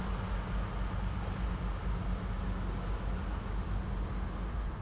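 Charter fishing boat's engine running steadily under way while trolling, a low drone, with sea water rushing along the hull.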